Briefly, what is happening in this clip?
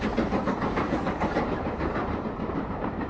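GWR King class 4-6-0 steam locomotive 6023 'King Edward II' working up a 1 in 60 gradient across a viaduct, its quick exhaust beats mixed with the clatter of the carriages.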